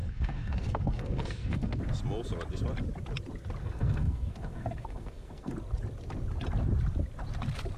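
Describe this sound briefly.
Wind rumbling on the microphone over water lapping against a plastic fishing kayak's hull, with scattered knocks and clicks.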